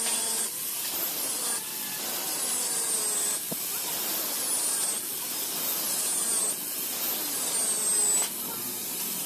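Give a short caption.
Angle grinder with a cutting disc cutting into the steel of a Bajaj auto rickshaw's magneto flywheel: a steady grinding hiss with a high whine that falls in pitch again and again.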